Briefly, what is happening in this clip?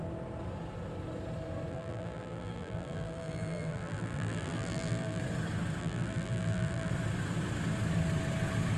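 GE diesel-electric locomotive running as it slowly approaches hauling a freight train.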